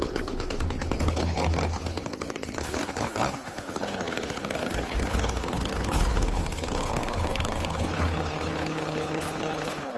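Small carving chainsaw running and cutting into a wooden crow carving, its pitch rising and falling with the cuts. Near the end the pitch drops sharply as the saw eases off, then it runs steadily at a lower pitch.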